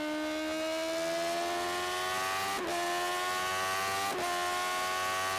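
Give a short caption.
Sportbike engine at high revs under hard acceleration.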